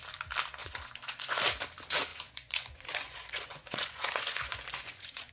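Foil wrapper of an Upper Deck Series Two hockey card pack crinkling as it is handled and torn open by hand, in many short, irregular rustles.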